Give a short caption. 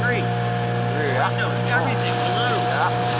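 A motorboat's engine running steadily while the boat is under way, a constant drone at an unchanging pitch.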